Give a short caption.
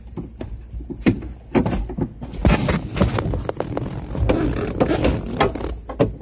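Irregular clicks, knocks and rattling of a diagnostic connector and its cable being handled, unplugged and plugged back into the truck.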